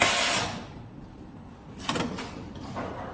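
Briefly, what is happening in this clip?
Drawn-arc stud welding machine firing M10 shear studs.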